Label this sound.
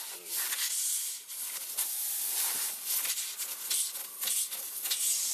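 tyre air leak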